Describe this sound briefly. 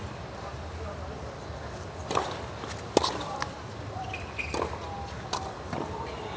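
Tennis rally.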